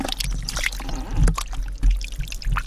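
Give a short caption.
Hands squelching and sloshing through wet mud and shallow muddy water while groping for catfish, in irregular splashy bursts, over a steady low rumble.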